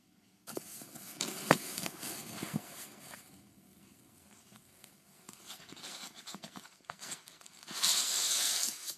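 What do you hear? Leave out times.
Styrofoam packing insert being broken and pulled apart by hand: irregular crunching, tearing and crackling.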